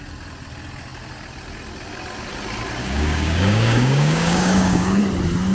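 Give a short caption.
Off-road 4x4 engine running.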